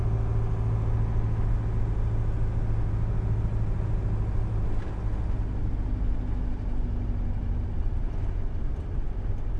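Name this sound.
truck engine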